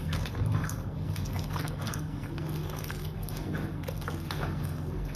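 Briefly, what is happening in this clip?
Hands kneading and stretching a large wad of wet slime mixed with glitter and plastic charms: squelching with many small, irregular crackling clicks.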